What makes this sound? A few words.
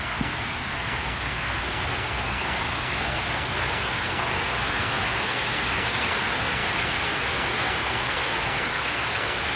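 water feature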